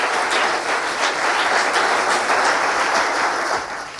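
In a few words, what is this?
applause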